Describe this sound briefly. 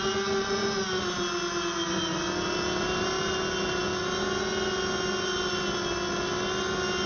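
FPV drone's electric motors and propellers whining loudly and steadily in flight, heard through the onboard camera; the pitch dips and recovers several times as the throttle is eased and opened again.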